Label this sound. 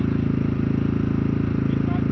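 shouting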